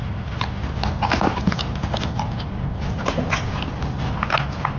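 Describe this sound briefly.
Dogs chewing hard cheese-shaped milk treats: a run of irregular crisp crunches and clicks.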